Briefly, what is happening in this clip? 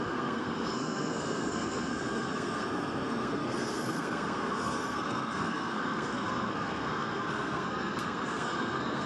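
Daejeon Metro Line 1 train running at speed through a tunnel, heard from inside the car: a loud, steady rumble of wheels on rail.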